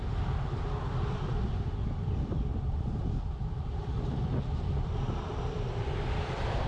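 Wind rumbling over a bike-mounted camera's microphone while riding, with road traffic passing. The traffic swells about six and a half seconds in.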